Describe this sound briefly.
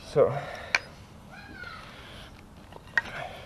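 A few short, sharp wooden clicks and knocks as a bow drill set (spindle, bow and bearing block) is handled and adjusted, with no steady back-and-forth drilling.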